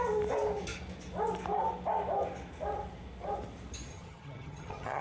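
Dogs barking in a run of short, fairly high-pitched barks, most of them between about one and three seconds in, then a brief lull before more barking near the end.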